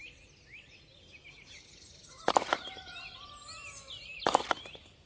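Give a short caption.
Small birds chirping and twittering, with a few sharp knocks and a short rustling burst.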